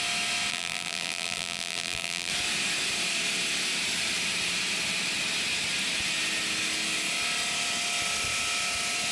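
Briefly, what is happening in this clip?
Automatic gantry concrete-cutting saw running its circular blade through a precast concrete slab: a loud, steady, high-pitched grinding noise with faint humming tones from the drive underneath.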